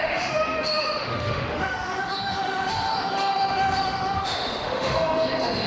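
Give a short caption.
Basketball being dribbled on a hardwood gym floor, with many short bounces, over steady talk and calls from players and spectators, all echoing in a large hall.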